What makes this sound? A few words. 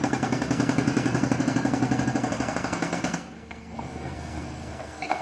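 hydraulic breaker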